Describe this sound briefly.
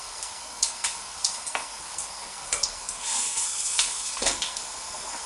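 Potato chips deep-frying in hot vegetable oil in a chip pan, just after being lowered in.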